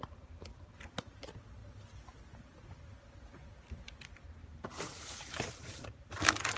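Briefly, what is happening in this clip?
Plastic wrapping crinkling and rustling by hand in several loud bursts, after a stretch of faint handling clicks.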